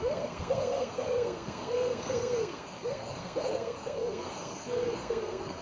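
A bird cooing: a run of short hooting notes, mostly in pairs, repeating several times.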